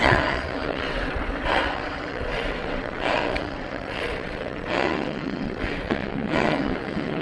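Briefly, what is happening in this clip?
Steady wind and road noise on a bicycle ride.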